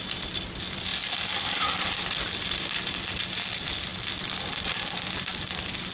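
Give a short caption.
Shrimp shumai sizzling on an electric hot plate: a steady soft hiss with scattered crackles and pops as the dumplings' bottoms begin to fry.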